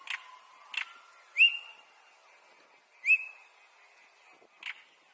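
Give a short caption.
European stonechat calling: short clear whistled notes mixed with hard ticking clicks, the bird's typical alarm call.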